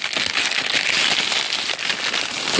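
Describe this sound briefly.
Thin clear plastic bags crinkling and crackling as hands rummage through them and unwrap a toy airplane.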